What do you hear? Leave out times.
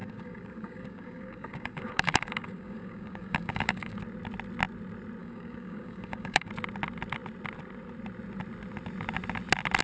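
Mountain bike ride heard from a camera mounted on the handlebars: a steady low rumble of tyres and wind, with frequent clicks and rattles of the bike and camera mount jolting over rough ground.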